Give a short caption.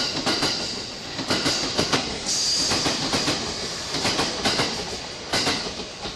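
An E231 series electric commuter train pulling out.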